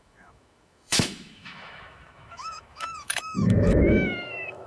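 A single gunshot about half a second in, its report fading over half a second, then a string of short, high-pitched wavering cries and a brief low thumping.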